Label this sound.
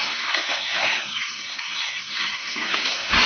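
elephant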